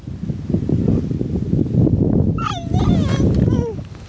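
A toddler's high-pitched wordless call, about a second long near the end, falling in pitch, over a steady low rumble of wind on the microphone.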